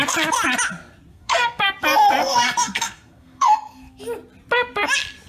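Baby laughing in repeated short bursts, a long run of giggles at first, then separate laughs with pauses between them.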